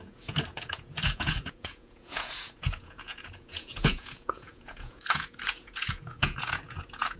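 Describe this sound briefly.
LEGO bricks and Technic pieces being handled and pressed together by hand: irregular plastic clicks, taps and rattles.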